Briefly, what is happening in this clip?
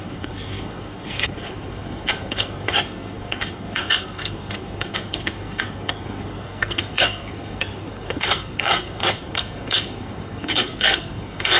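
Putty knife and spatula spreading and scraping filler paste over the rusty sheet metal of an oil-lamp part.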